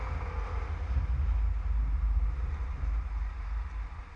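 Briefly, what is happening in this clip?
Yamaha X-City scooter on the move, with its engine and wind noise on the microphone.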